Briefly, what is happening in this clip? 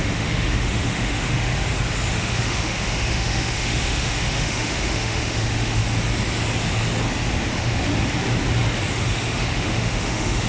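Steady heavy rain, with the tyres of a few passing cars swishing on the wet road over a low, steady rumble.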